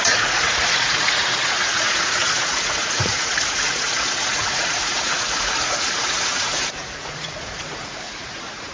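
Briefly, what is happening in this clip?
Running water from a stream, a steady trickling rush.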